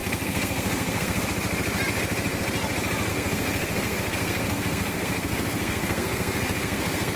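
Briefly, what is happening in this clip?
Rice mill machinery running steadily, a constant mechanical hum, with polished rice grains pouring out of its metal chutes into the bins.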